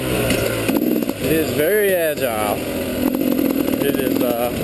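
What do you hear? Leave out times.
2012 KTM 250 XCW two-stroke single-cylinder dirt bike engine under way on a dirt trail, its revs climbing and dropping repeatedly with the throttle and gear changes, with brief dips when the throttle is shut.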